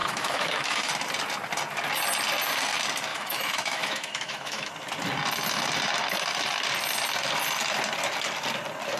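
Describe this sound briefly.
Many small steel balls clicking and rattling as they roll through the plastic tubes of a homemade ball lift and over a grooved plexiglass carousel disc.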